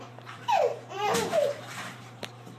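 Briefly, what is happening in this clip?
Baby laughing in several short bursts of giggles and belly laughs, with brief pauses between.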